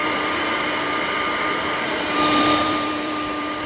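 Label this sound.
hair dryer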